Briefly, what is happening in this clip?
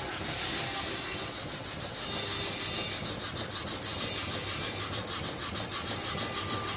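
Horizontal log sawmill's saw cutting lengthwise through a large tree trunk: a loud, steady sawing noise of the blade running through the wood.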